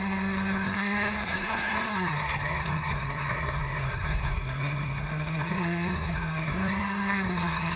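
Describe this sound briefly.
Remote-control car's motor running, heard from a camera mounted on the car. Its pitch climbs and falls again and again as the throttle is worked, with several quick blips in between.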